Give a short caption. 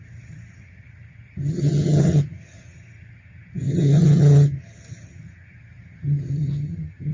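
Sleeping yellow Labrador retriever puppy snoring.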